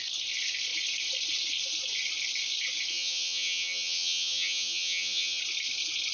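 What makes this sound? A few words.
sizzling butter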